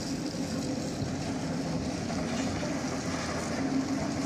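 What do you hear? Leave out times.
Mobile crusher and its stacker conveyor running steadily under load, crushing concrete rubble into gravel: a dense, constant machine noise with the rattle of broken concrete.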